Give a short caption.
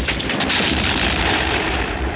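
Battle noise of shellfire.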